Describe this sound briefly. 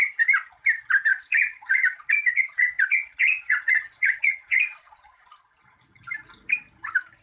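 Yellow-vented bulbul singing.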